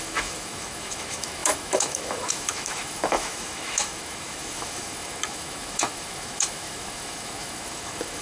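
About a dozen sharp, irregular clicks and light taps over faint hiss, bunched together in the middle of the stretch, the sort made by handling close to the mic.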